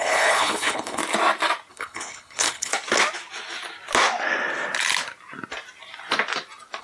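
Flaps of a large corrugated cardboard shipping box being pulled open by hand: scraping and rustling of the cardboard, broken by several sharp cracks and snaps.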